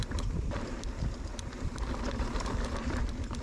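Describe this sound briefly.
Mountain bike running fast down a dirt trail: steady rumble of tyres over the ground with frequent clicks and rattles from the bike over rough terrain, and wind buffeting the microphone throughout.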